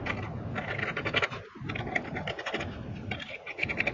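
Lug nuts being spun by hand onto wheel studs: a run of faint, quick, irregular scratchy clicks as the nut threads turn on the studs.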